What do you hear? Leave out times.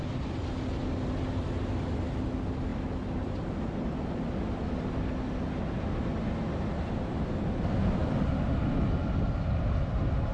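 John Deere S770i combine harvester running under load while harvesting rice: its six-cylinder twin-turbo diesel engine and threshing machinery make a steady, loud drone. The sound changes abruptly a few times.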